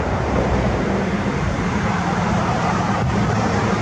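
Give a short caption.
Steady rumble of outdoor traffic noise, an even wash without distinct events.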